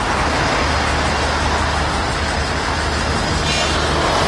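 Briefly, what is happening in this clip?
Diesel locomotive running with a steady low engine drone under a wash of mechanical noise, broken by a few short hisses of air.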